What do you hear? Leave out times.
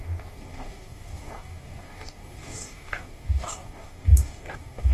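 Wire balloon whisk mixing flour into a wet, sticky bread dough in a glass bowl: soft squelching and scraping, with a few dull knocks.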